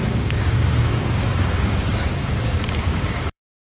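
Street traffic noise with a vehicle engine running, a steady low hum under a wide hiss; the sound cuts off abruptly about three and a half seconds in.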